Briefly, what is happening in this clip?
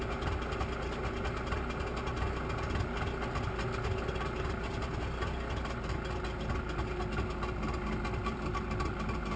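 Selva 45 hp outboard engine idling steadily with its leg in a barrel of water. It has been restarted after standing unused for over a year, with the idle turned up on both carburettors.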